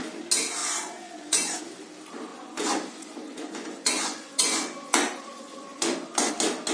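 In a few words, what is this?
spatula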